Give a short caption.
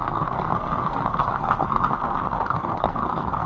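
A large herd of horses moving along a paved road, their many hooves striking the asphalt and blending into one steady clatter with no single beat standing out.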